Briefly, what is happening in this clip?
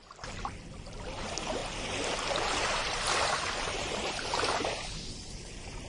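Ocean waves washing onto a beach.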